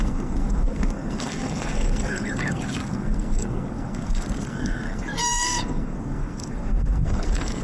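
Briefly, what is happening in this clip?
Canada geese honking and calling on and by the water, in scattered short honks.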